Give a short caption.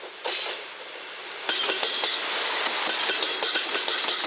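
Two-car KiHa 185 series diesel railcar train passing, its wheels clattering over the rail joints in quick clicks.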